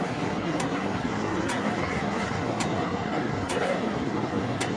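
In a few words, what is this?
clock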